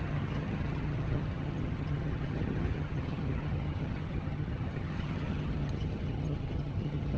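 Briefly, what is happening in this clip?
Steady low rumble of wind buffeting the microphone of a Manta MM355 action camera on a moving bicycle.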